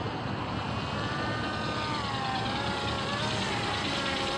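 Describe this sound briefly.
RC model autogyro's motor and propeller whining as it spools up and flies.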